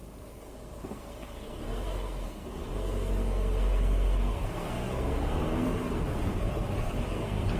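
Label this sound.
car engine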